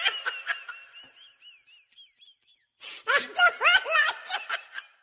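A person laughing hard in a high voice. The laugh trails off over the first couple of seconds, then breaks out again loudly after a short pause.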